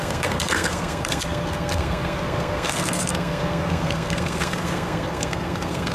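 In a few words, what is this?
tape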